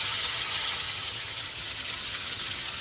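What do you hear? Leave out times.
Turmeric-marinated octopus pieces sizzling in hot olive oil in a frying pan.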